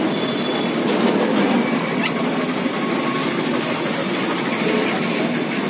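Steady, loud background din with no clear single source, and a couple of faint short high chirps over it.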